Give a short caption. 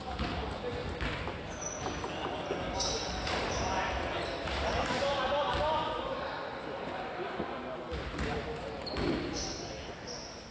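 A basketball game in a large, echoing sports hall: players calling out, the ball bouncing on the wooden court floor, and short high squeaks of sneakers.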